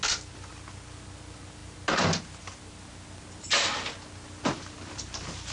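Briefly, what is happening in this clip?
A door being unlocked, opened and shut.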